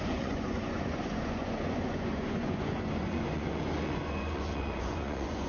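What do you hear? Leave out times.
Passenger train rolling past close by, its cars and power car rumbling and clattering on the rails.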